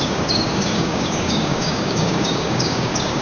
Steinbachtal, entering the dell, WLD
entering the dell of the brook Steinbach, WLD, world listening day
Germany